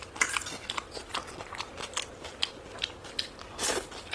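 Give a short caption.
Close-miked eating: chewing and biting with crunches, and cutlery clinking and scraping against a plate in many sharp, irregular clicks.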